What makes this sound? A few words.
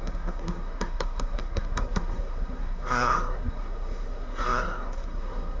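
breathing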